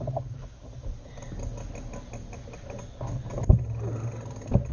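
Bicycle being wheeled and bumped through a doorway: a low steady rumble with a run of light ticks, and several sharp knocks in the last second and a half.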